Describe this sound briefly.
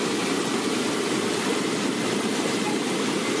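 QX-22 bubble washing machine running: air bubbling up through the wash water makes a steady rushing churn as the jujubes are tossed about.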